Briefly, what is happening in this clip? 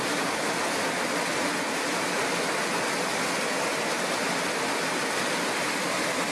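PET bottle label-removing machine running with its high-pressure water jets: a loud, steady rush of spraying and pouring water.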